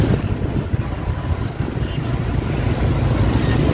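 Motorbike engine running while riding through street traffic, with a steady low rumble of engine and wind close to the microphone.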